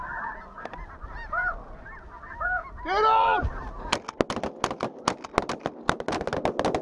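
A flock of snow geese calling overhead: many short, arching honks, with one louder call about two and a half seconds in. From about three and a half seconds in, a dense crackle of sharp clicks and rustling takes over.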